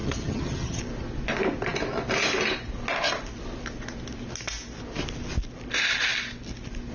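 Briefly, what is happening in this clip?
Hard plastic Lego Technic pieces clicking and clattering, picked up, handled and fitted together on a table, in scattered irregular clicks with a few short bursts of rattling.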